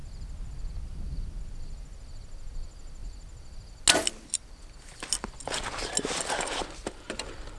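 Compound bow (Mathews VXR) shot: a single sharp crack of the string and limbs on release, about three and a half seconds in. It is followed by a couple of seconds of scattered clicks and rustling. Faint steady insect trilling runs underneath.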